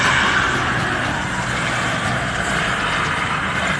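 A truck running at speed while it drags an auto-rickshaw along the road: steady engine and road noise.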